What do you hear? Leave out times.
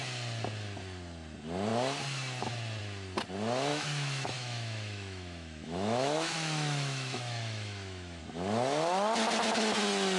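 Mitsubishi Colt CZT's turbocharged 1.5-litre four-cylinder revved repeatedly while standing still, heard at the tailpipe: about seven quick revs that rise and fall back to idle.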